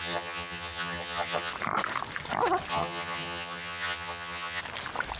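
A macaque gives two short calls, about one and a half and two seconds in, over scattered faint clicks.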